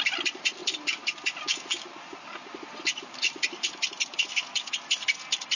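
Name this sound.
scraping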